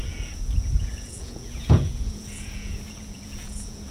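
Handling noise from a telescopic lure retriever pole as it is extended: a low rumble, then one sharp knock about two seconds in. A low steady hum sets in just after the knock, and birds call faintly.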